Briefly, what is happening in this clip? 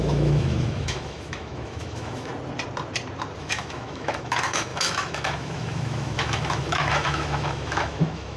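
Blender parts being washed by hand in a plastic basin of soapy water: irregular splashing and scrubbing, with plastic and metal pieces knocking and clinking against each other and the basin.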